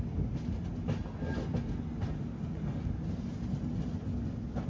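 Loaded open hopper wagons of a goods train rolling past: a steady low rumble of wheels on rail, with clacks at irregular intervals as wheels cross rail joints.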